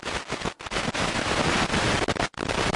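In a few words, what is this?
radio static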